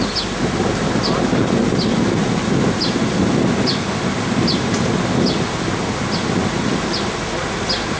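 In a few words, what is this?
diesel locomotive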